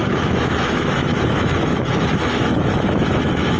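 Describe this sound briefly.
Steady wind buffeting the microphone and road noise from a motorized two-wheeler riding along at speed.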